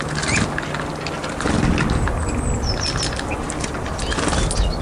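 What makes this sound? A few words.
songbird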